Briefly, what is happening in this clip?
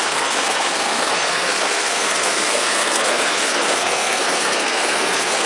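Water rushing and spilling over a beaver dam of sticks in a small creek.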